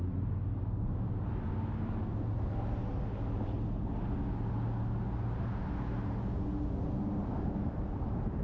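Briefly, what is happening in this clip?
A car driving at highway speed.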